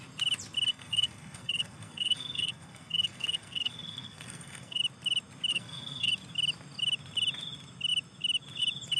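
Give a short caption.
Crickets chirping: quick runs of short high notes repeating over and over.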